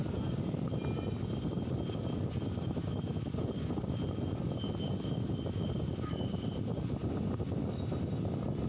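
Steady, loud mechanical rumble, with a faint high whine that comes and goes.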